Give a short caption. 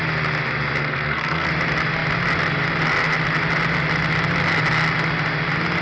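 Dromida Ominus quadcopter's small electric motors and propellers buzzing steadily in flight, heard up close from the craft itself, the pitch wavering slightly as the throttle changes.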